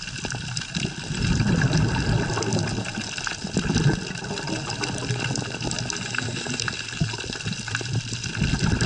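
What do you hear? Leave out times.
Underwater sound: a steady hiss.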